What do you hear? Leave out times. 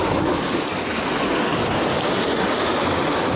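Sea surging and breaking against rocks below, mixed with wind buffeting the microphone.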